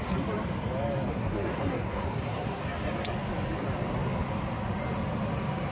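Steady running noise of a parked airliner's engine, with the voices of people gathered around it and a short click about three seconds in.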